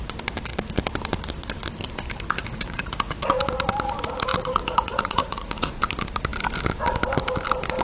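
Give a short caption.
Acrylic fingernails tapping rapidly on front teeth close to a microphone: a fast run of small clicks.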